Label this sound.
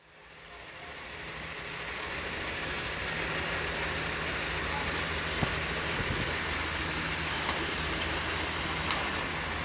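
truck engine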